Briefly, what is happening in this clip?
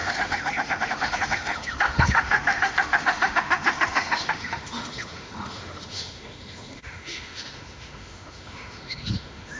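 Waterfowl on a pond calling.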